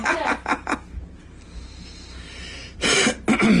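Laughter in short rhythmic bursts, then about two seconds of quiet, then another laugh and a throat clear near the end.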